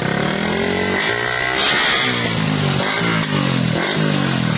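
Yamaha MT-15's single-cylinder four-stroke engine revved through an aftermarket Akrapovic slip-on exhaust and bend pipe. The pitch climbs and drops back several times in a row, one blip of the throttle after another.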